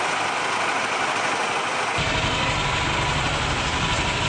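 Downtown street traffic noise, engines running. About two seconds in, a heavier low rumble takes over.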